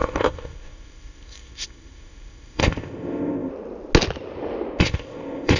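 Four handgun shots in the second half, a second or less apart, each followed by a trailing echo.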